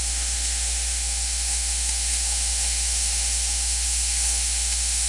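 Liquefied air-duster propellant boiling off in a glass of water as it freezes into ice, giving a steady hiss.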